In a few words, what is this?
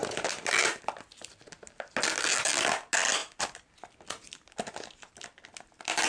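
plastic wrapping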